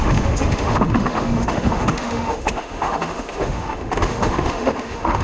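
Mountain bike riding down a loose gravel and dirt trail: tyres crunching over stones and the bike rattling with many sharp clicks over bumps, over a steady low rumble.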